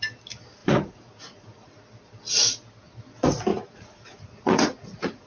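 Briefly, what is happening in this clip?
Several short knocks and clicks.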